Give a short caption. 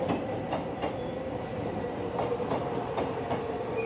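Taiwan Railway EMU500-series electric trains passing close by, their GTO-VVVF inverter traction motors giving a whine that slowly falls in pitch. The wheels clack sharply, again and again, over the rail joints (fishplates).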